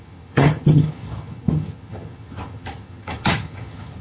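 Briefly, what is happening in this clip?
Hard plastic knocks and clicks of a laptop being handled on a table: it is turned over and its battery is unlatched, slid out and set down, in scattered sharp taps.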